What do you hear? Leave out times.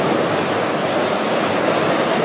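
Strong wind blowing across a ship's open deck over a rough, whitecapped sea: a loud, steady rush of noise that hardly varies.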